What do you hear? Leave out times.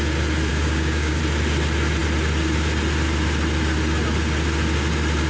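An engine running steadily, a constant low hum with no change in speed.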